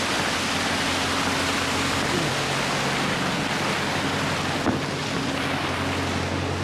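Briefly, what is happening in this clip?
Steady, loud rush of water pouring at a canal lock, with a faint low hum underneath.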